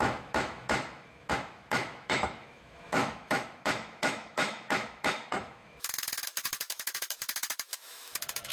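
Hammer tapping on a workpiece: about fifteen sharp blows at roughly three a second, each ringing briefly. Then a rapid rattle of clicks for about two seconds, and a few last clicks.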